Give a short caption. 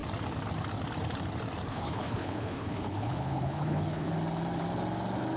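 Fox-body Mustang drag car's engine revving hard through a burnout.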